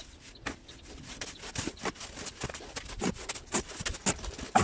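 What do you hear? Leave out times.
Dry wood shavings rustling and crackling as they are poured from a plastic dustpan into a metal bucket and packed down by a gloved hand around a plastic pipe.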